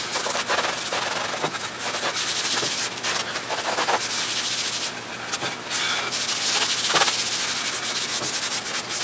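Cloth rag rubbing oil and wax conditioner into the surface of a walnut end-grain cutting board: faint, uneven back-and-forth wiping strokes, with a short pause about four and a half seconds in.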